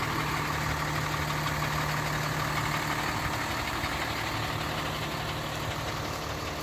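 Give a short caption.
2022 Mack MD6 rollback truck's Cummins six-cylinder diesel idling steadily.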